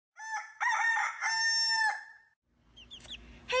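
A rooster crowing once: a call of about two seconds that breaks up at first, then rises into a long held note and trails off.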